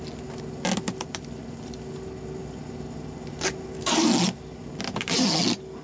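Adhesive tape pulled off a roll in short, loud ripping bursts: one about a second in, then two longer pulls in the second half. A steady engine hum runs underneath.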